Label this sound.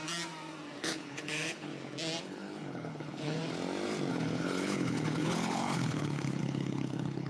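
motorcycle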